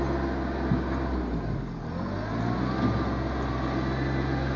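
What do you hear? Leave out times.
Rural King RK24 subcompact tractor's diesel engine running steadily under work.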